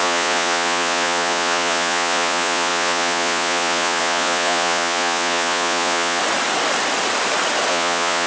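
Fast, shallow mountain river rushing over boulders and small cascades, a steady loud wash of white water.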